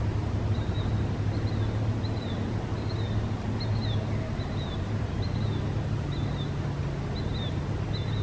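A small animal calling with short, high, down-slurred chirps, repeated about twice a second, over a steady low hum.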